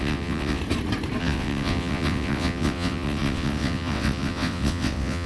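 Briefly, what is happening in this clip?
Antique stationary gas engines running at idle, a steady stream of exhaust pops and mechanical clatter.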